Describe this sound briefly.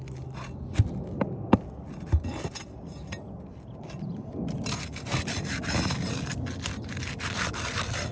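Asphalt shingles being pried loose and dragged by hand and with a metal pry tool: rough scraping and rubbing of the gritty shingle surfaces.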